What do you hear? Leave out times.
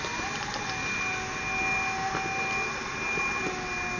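Railway station train noise.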